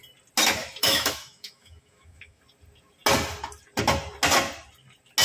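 Metal spatula scraping and clanking against an aluminium wok while stirring and turning chicken adobo and boiled eggs in their sauce. The strokes come in short bursts: a couple about half a second in, then a quicker run in the last two seconds or so.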